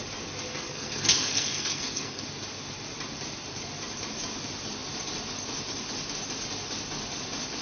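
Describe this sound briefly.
Automatic corrugated carton folder gluer running: a steady mechanical hum from its belts and rollers.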